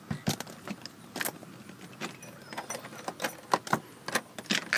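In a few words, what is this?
keys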